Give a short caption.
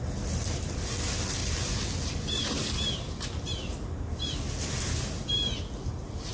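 Bird chirping outdoors.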